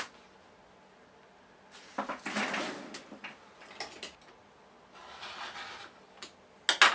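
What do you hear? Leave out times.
Rotary cutter drawn along an acrylic quilting ruler, cutting through quilted fabric and wadding in two rough scraping strokes, with sharp clacks of the ruler and cutter being set down on the cutting mat.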